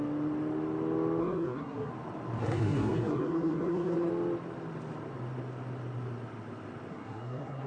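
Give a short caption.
Ford Fiesta ST Mk7 (tuned to 221 PS) turbocharged 1.6-litre four-cylinder heard from inside the cabin, accelerating hard in the gears: the engine note climbs, drops at each upshift and climbs again.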